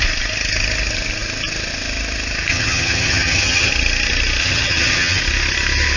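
Go-kart engine heard from on board, its pitch rising and falling as the driver works the throttle through corners, with a second kart's engine close alongside. Heavy wind rumble on the camera mic and a steady hiss under it all.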